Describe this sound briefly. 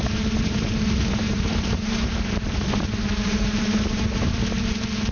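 FPV drone's propellers and motors heard from its on-board camera: a steady hum with wind noise rushing across the microphone.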